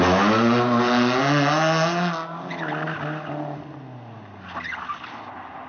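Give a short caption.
Several competition cars, one after another, driven hard around a tight course on a loose, gritty surface. Their engines rev up and drop back repeatedly through gear changes and corners, with tyres skidding.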